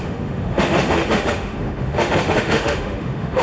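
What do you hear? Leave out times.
A CSX freight train passing.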